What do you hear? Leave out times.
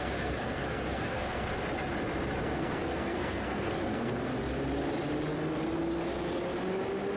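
Ezh-3 metro train, built in 1974, pulling out of the station and accelerating.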